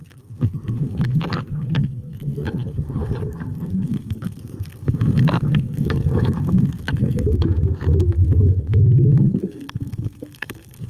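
Muffled underwater water noise at the camera: low rumbling and gurgling of water and bubbles as the diver moves. It swells about half a second in, is loudest in the middle and eases near the end.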